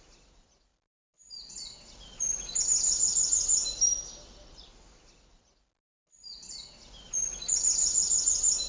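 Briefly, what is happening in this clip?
Looped birdsong background track.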